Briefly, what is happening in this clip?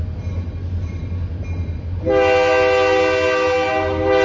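Freight locomotive air horn sounding the grade-crossing signal: long, long, short, long. The crossing bell rings in the background.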